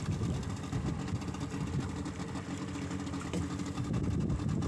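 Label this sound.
outboard motor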